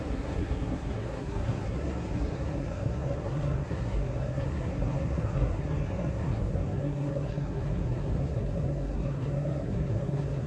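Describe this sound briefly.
Cab noise of a 2002 Ford E450 ambulance conversion cruising at highway speed: its 7.3-litre Power Stroke turbo-diesel V8 drones steadily at about 2,000 rpm under road and wind noise.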